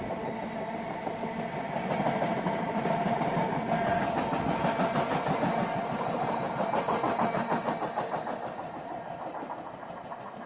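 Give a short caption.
Freight train of car-carrier wagons rolling past, its wheels clattering over the rail joints in repeated runs of rhythmic clicks over a steady rumble.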